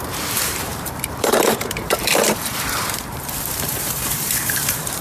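Rustling and handling noise of a hand pushing through long grass and dry leaves, with two louder brushes about a second and a half and two and a half seconds in.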